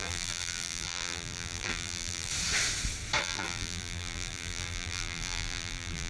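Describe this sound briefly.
Fish being packed by hand in a fishing boat's fish room.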